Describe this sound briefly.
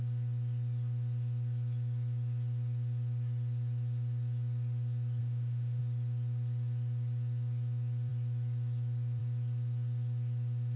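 A steady, unchanging low hum with fainter higher overtones above it.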